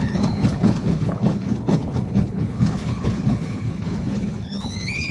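Kiddie roller coaster car running along its steel track, a steady rumbling clatter, with high-pitched squeals just after the start and again near the end.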